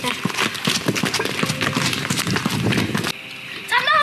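Quick, irregular footsteps of people walking or running on a hard path, a dense patter of clicks that stops abruptly about three seconds in.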